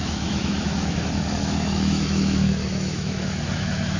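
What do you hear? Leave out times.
Motor vehicle engines running nearby, growing louder and fading away several times as traffic passes.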